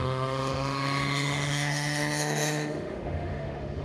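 Cars at speed on a road-racing circuit, their engines running as they pass, with pitch drooping slightly as they go by.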